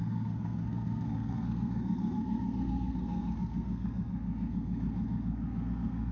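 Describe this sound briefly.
Twin-turbocharged 2019 Ford Mustang GT's 5.0 Coyote V8, through a Corsa Xtreme catback exhaust, idling steadily as the car creeps along at low speed, with a rhythmic exhaust pulse.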